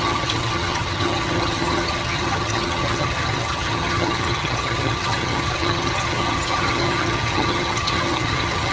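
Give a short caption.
Slate-style waterfall water feature: a thin stream of water trickling steadily from the upper ledge into a shallow pool, with a steady low hum underneath.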